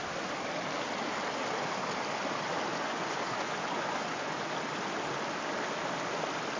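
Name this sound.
creek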